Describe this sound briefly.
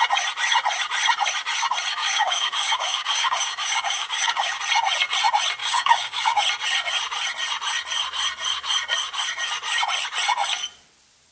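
An oiled two-sided sharpening stone rubbed back and forth in quick, even strokes over the machined flat of a metal lathe compound, stoning down a high spot, with a steady high ringing under the strokes.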